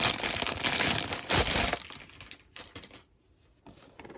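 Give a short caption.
Clear plastic wrapping crinkling as hands work it off a plastic toy case.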